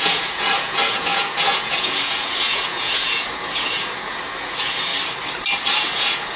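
Freshly steamed couscous being scraped and shaken out of a metal couscoussier steamer basket into a dish: a repeated grainy rustle and scrape of the grains, with two sharp knocks near the end as the metal basket strikes the dish.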